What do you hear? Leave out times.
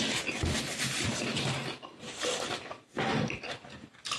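Close-up chewing and crunching of a mouthful of crusty bread roll and grilled pork skewer meat, in several short bursts with brief pauses between them.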